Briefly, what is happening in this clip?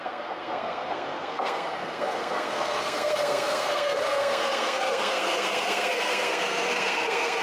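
JR East Yamanote Line E235-series electric commuter train running past close by, growing louder as it comes near. Its wheels clack over the rail joints.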